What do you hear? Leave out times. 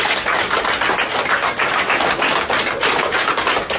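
Many children clapping their hands along a hallway: a dense, uneven run of quick claps that never stops.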